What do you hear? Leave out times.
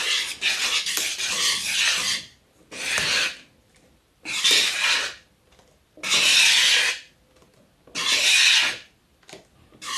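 Wire balloon whisk scraping and swishing through cake batter in a bowl as whipped meringue is folded into red velvet chiffon batter.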